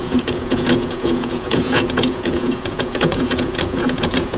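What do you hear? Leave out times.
Irregular small clicks, taps and scrapes of a hex screwdriver and metal parts as screws are undone from a small cooling fan and the light-source heatsink inside a resin printer, over a steady low hum.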